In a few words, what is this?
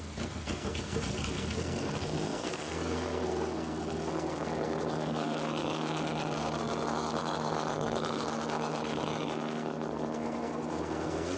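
car engine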